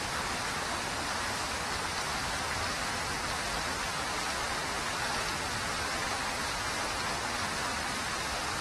Saint-Germain-l'Auxerrois, Paris, France - Fontaine des Fleuves
Fontaine des Fleuves, place de la Concorde, 75001 Paris
Jacques Hittorff, 1840